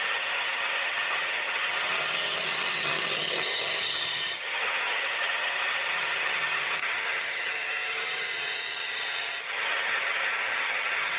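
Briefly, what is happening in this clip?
Angle grinder spinning up and grinding a small steel part, a steady loud whine whose pitch wavers as the disc bears on the metal.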